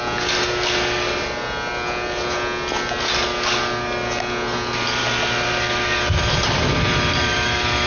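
Steady electrical buzz made of several even tones, with a few faint clicks, and a low rumble for a couple of seconds near the end.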